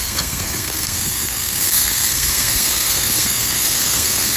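New York strip steaks sizzling on a grill grate over a charcoal fire: a steady hiss with a couple of faint ticks in the first second or so.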